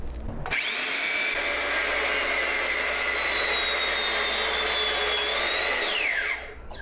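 Motor of a powered hydraulic crimping tool whining steadily for about five seconds, starting about half a second in, its pitch sinking slowly as the dies press a copper lug onto heavy cable, then dropping away quickly as it winds down near the end.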